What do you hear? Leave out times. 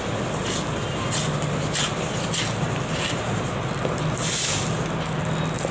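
A paper cup being peeled and torn off a cup-moulded mothball cake.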